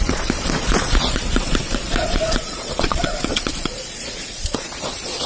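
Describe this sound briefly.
Grill fire crackling under skewered shashlik.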